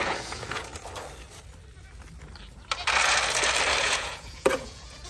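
Dry feed pellets poured out in one dense rattling stream, lasting about a second and a half from about three seconds in, followed by a single sharp knock.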